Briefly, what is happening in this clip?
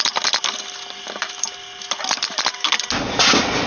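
A cordless brad nailer fires at irregular intervals while cedar pickets and rails knock against each other as they are fastened. A steady hum runs underneath.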